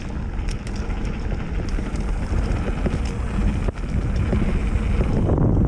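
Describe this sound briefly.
Mountain bike riding fast down a dirt singletrack: rumbling tyre noise and wind buffeting the microphone, with frequent clicks and rattles from the bike over bumps.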